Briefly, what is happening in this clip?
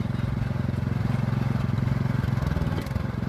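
A 10 hp single-cylinder air-cooled petrol engine running steadily, with fast regular firing pulses.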